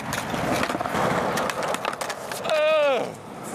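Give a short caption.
Skateboard on concrete: wheels rolling, with repeated sharp clacks of the tail popping and the board landing as flatground tricks are tried.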